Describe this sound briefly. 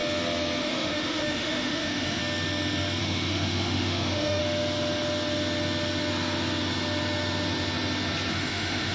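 Spindle of a 4-axis CNC router running at high speed and cutting a curved bent-plywood panel: a steady high whine over a loud, even machining noise.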